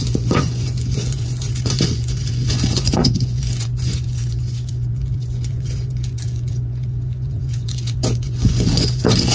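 Jewelry being handled by hand: scattered light clinks and taps of metal pieces and chains, with sharper taps about half a second, one second and three seconds in and again near the end, and a quieter stretch in between.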